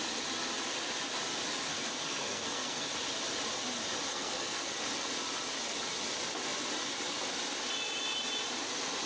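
Hot oil sizzling steadily as masala-coated chicken pieces deep-fry in a large kadai.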